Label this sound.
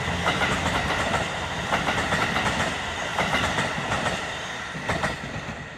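steam locomotive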